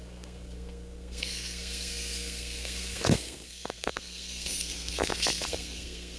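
Electric waffle maker's lid brought down over fresh batter, shutting with one sharp clack about halfway through, then a few lighter clicks and rattles. A steady low hum and a faint hiss run underneath.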